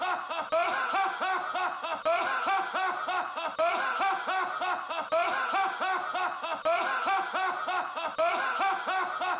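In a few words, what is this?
laughter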